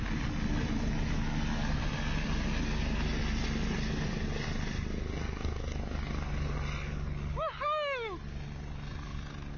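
Helicopter rotor and turbine running loud and steady as the aircraft flies away, slowly getting quieter. Near the end a person cries out once, the voice rising and then falling.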